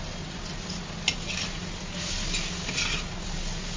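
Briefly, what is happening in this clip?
A steel ladle stirring and scraping sliced onions in a steel kadai.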